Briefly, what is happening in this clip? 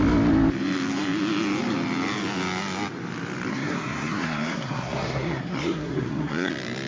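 Dirt bike engines revving up and down repeatedly as the bikes are ridden around a motocross track. The sound changes abruptly several times, as between cut-together clips.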